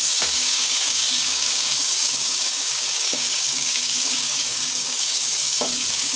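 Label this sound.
frying onions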